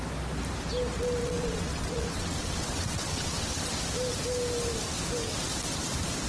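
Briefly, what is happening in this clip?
A dove cooing.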